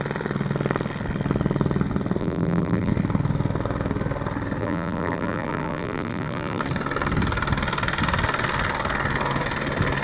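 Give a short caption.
Firefighting helicopter carrying a slung water bucket, its rotor and engine running as it flies overhead.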